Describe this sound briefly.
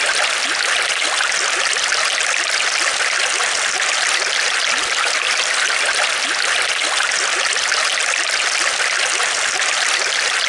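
Aquarium bubbles: steady bubbling water with many small pops over a constant hiss.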